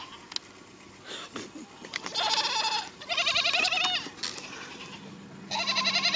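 Goats bleating three times, high-pitched, the second bleat wavering in pitch.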